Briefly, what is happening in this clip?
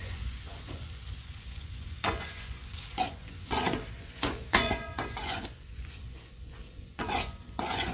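A spatula scraping and knocking against a metal kadhai while macaroni pasta is stirred and fried. It makes irregular clatters, some with a short metallic ring, over a faint sizzle of hot oil.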